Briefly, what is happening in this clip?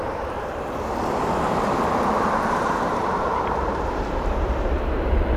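Boeing 737-700's twin CFM56-7B turbofans spooling up for the takeoff run.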